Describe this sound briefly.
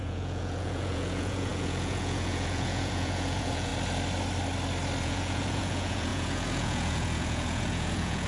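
John Deere 5310 tractor's diesel engine running steadily under load at about 1700 rpm in A1 gear, pulling a superseeder working the soil.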